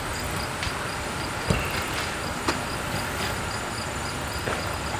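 Crickets chirping faintly and steadily, with two soft knocks about two and three seconds in.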